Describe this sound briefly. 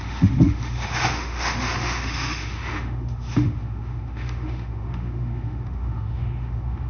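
Soft rustling and squishing of a disposable plastic piping bag being squeezed to pipe whipped cream onto a cake, with a couple of light knocks, over a steady low hum.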